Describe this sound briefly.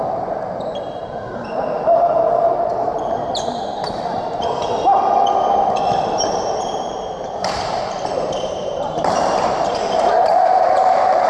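Badminton doubles rally on a wooden court: sharp racket hits on the shuttlecock and short high squeaks of shoes on the floor.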